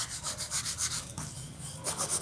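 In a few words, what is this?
pencil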